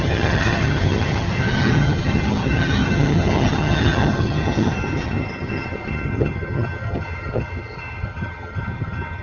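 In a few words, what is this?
freight train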